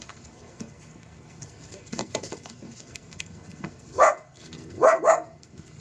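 Dogs barking: about five short, sharp barks starting about four seconds in, two in quick succession.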